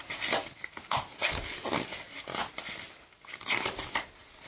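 Pages of a picture book being handled and turned: paper rustling and crinkling in a series of short, irregular rustles and light clicks.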